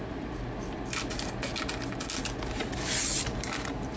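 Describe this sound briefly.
Scissors snipping open foil trading card packs, with the foil wrappers crinkling, in scattered short snips and rustles.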